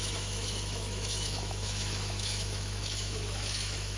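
Factory machinery running: a steady hum with a short hiss that repeats about once a second.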